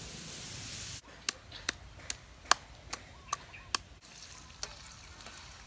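Wooden pestle pounding in a clay mortar: about seven sharp knocks, roughly two and a half a second, in the middle of the stretch, with quieter outdoor background noise before and after.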